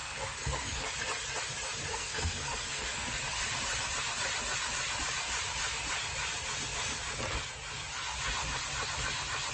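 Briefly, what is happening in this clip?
A medium-grit sanding sponge is rubbed back and forth by hand over a Creality glass 3D-printer bed, a steady scratchy rubbing hiss that roughens the glass surface for better print adhesion.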